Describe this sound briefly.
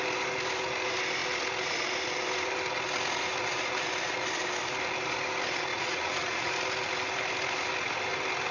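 Wood lathe running steadily while a hand-held turning chisel cuts a spinning wooden bench leg: an even motor hum mixed with the scraping hiss of the tool on the wood.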